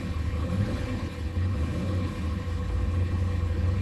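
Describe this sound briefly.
Turbocharged 6.0 LS V8 idling steadily at about 850 rpm in neutral, heard from inside the car with a steady low rumble. It is idling as it should, the throttle blade cracked open slightly by the throttle-body set-screw.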